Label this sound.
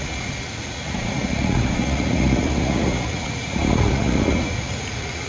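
boat engine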